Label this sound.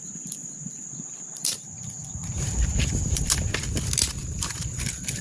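clicks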